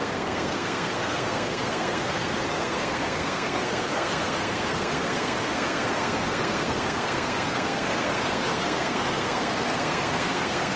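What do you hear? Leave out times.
Glacier-fed meltwater rushing in a waterfall and white-water river rapids: a loud, steady rush of water.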